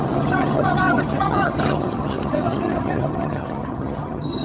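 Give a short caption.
Voices calling out on a football pitch over a steady outdoor background noise.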